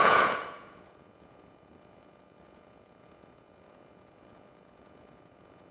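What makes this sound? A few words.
intercom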